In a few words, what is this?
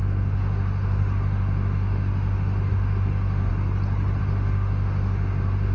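boat engine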